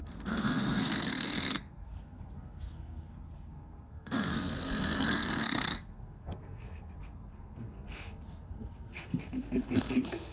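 Cat snoring: two long, rasping snores a few seconds apart.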